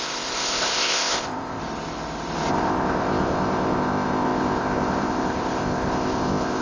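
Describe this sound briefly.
Eastwood Versa Cut 60 amp plasma cutter cutting through a rusty steel truck frame: a loud, steady hiss of the arc and air jet.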